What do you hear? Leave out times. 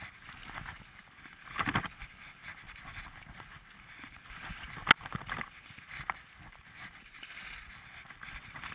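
Skis sliding and scraping over snow in a steady hiss that swells with each turn, with a few sharp clicks along the way.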